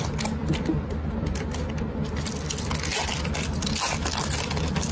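Foil wrapper of a trading-card pack being torn open and crinkled, faint at first, then a few sharper crackles about three and four seconds in.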